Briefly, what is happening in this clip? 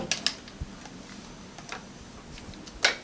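Light metal clicks and taps with hand-handling noise, from working a motorcycle's clutch cable and its threaded inline adjuster by hand. The clicks are scattered and irregular, a few of them sharper than the rest.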